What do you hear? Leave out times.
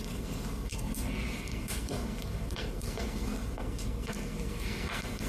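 Irregular small clicks and taps of fingers and metal tweezers handling the internal parts of an opened Xiaomi Redmi Note 7 smartphone, heard over a faint steady hum.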